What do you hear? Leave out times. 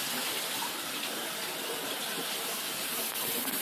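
Bathroom sink tap running, a steady stream of water splashing into the basin over a child's hands.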